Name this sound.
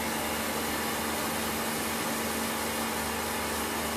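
pressure washer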